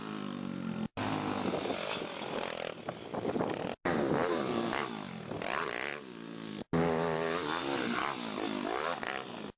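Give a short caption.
Small pit bike engines revving up and down as the bikes are ridden over a dirt track.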